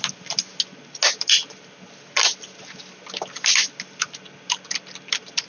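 Typing on a computer keyboard: irregular keystroke clicks, a few of them louder than the rest.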